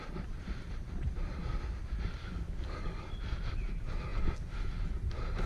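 Mountain bike riding over a leaf-covered dirt trail: a steady low rumble of wind and tyres on the camera microphone, with the bike rattling and a sharp knock about four seconds in.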